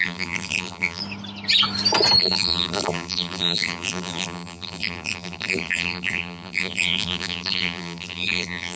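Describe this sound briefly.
Young hens cheeping and chirping in short scattered calls, some falling in pitch.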